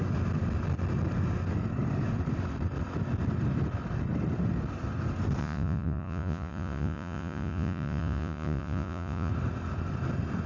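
Motorcycle engine running steadily at cruising speed, mixed with wind and road noise on the microphone.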